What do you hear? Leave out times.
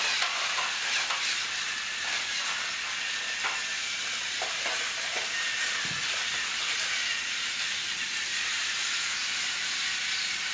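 Battery-powered Trackmaster toy train engines whirring steadily as they run along plastic track, with a few light clicks and knocks.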